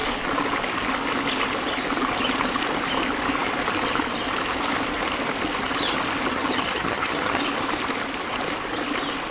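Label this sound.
flowing water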